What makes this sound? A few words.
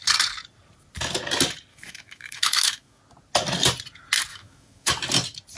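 toy cars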